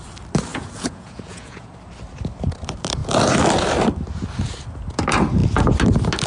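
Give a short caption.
A cardboard shipping box being opened and its contents handled by hand: crackling, scraping and rustling of cardboard and packaging with many sharp taps and knocks.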